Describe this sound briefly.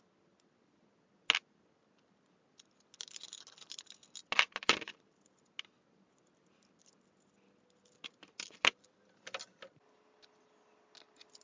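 Small metal parts of a motorcycle mirror and a screwdriver being handled while the mirror is taken apart: irregular metallic clinks, taps and short scrapes, one of them ringing briefly.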